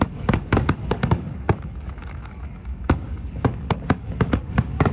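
Aerial firework shells bursting in a rapid, irregular string of sharp bangs. They pause for about a second after the first two seconds, then resume.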